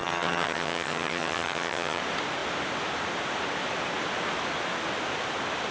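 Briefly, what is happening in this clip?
Riverside stream flowing: a steady rush of water.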